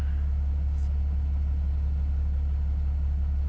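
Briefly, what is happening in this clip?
Steady low rumble of a vehicle's engine and road noise heard from inside the cabin.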